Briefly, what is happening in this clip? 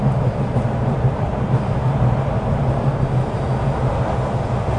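MBTA Red Line subway train running through a tunnel, heard from inside the car: a steady low rumble and hum.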